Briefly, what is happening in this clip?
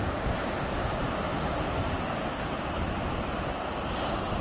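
Steady wind noise on the microphone mixed with ocean surf washing ashore.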